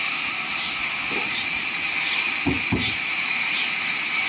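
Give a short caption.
Vertical band sawmill running steadily as logs are pushed through its blade, a continuous hissing saw noise. A few wooden knocks of timber handled on the saw table.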